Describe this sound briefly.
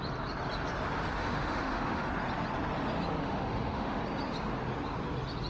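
Barn swallow twittering in short, high chirps over a loud, steady rush of road traffic, which is the louder sound.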